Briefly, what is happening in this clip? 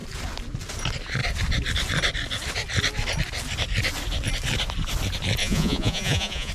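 A corgi panting quickly as it trots, with footsteps on grass.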